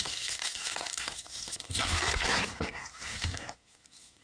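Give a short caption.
Blocks of gym chalk, fresh white and dyed, crushed and crumbled between bare fingers: crisp crackling crunches and dry powdery crumbling. Several crushes come with short pauses.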